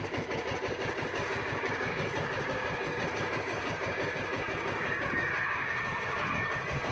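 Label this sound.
boat engine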